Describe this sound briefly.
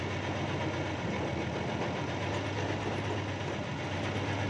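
Backhoe's diesel engine running steadily, heard from inside the cab, with a low drone that grows stronger in stretches as the machine works and swings.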